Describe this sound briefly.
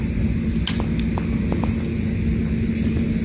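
Garden scissors snipping thyme stems, seven sharp clicks spread unevenly through the stretch. Behind them is a steady high chirring of insects.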